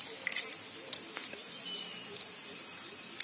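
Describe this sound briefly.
Boiled eggshell being peeled by hand, giving a handful of sharp little cracks and clicks.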